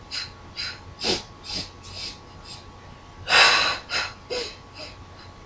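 A woman breathing in short, sharp puffs, about two a second, in time with the arm beats of the Pilates Hundred exercise, with one longer, louder breath a little past the middle.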